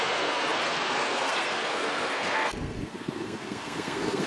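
Ocean surf washing steadily, mixed with wind buffeting the microphone. About three seconds in the sound changes suddenly to a lower, gustier rush of wind and waves.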